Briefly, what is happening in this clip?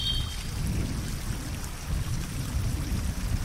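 Outdoor countryside ambience: a steady low wind rumble on the microphone, with a few short high chirps and a brief trill from birds or insects.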